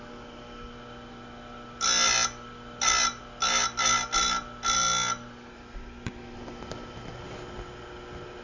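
Tecomec electric chain grinder's motor running steadily. From about two seconds in, its CBN wheel is brought down onto a saw-chain cutter six times in quick succession, each pass a short, loud grinding buzz, dressing back a tooth damaged by hitting metal. A few light clicks follow.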